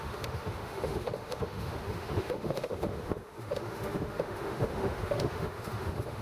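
Wind buffeting the microphone of a camera riding on a moving bicycle: a steady, uneven rumble, with scattered light clicks from the bike as it rolls along the path.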